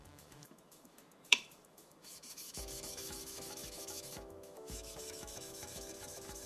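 A leather-cutting knife (kawatachi) being sharpened on a 3000-grit whetstone: the steel bevel scrapes back and forth against the stone in quick, even strokes. One sharp click comes about a second in.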